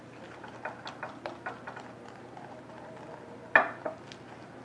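Wooden spoon beating a thick peanut butter, sugar, oil and egg mixture in a ceramic bowl: irregular light taps and clicks of the spoon against the bowl, with one sharper knock a little under three and a half seconds in.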